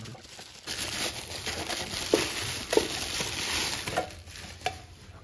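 Bubble wrap and plastic film crinkling and rustling as they are pulled off a tin box, with a few sharp clicks among the rustle.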